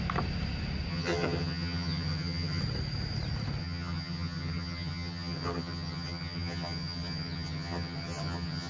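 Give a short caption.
A motor running steadily with a low, even hum, and a thin high whine throughout.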